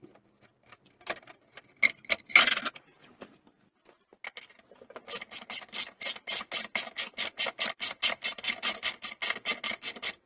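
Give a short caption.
Hand work on a Honda P50 moped's rear wheel: scattered metal clicks, taps and clinks.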